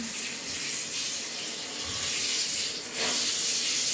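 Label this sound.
running water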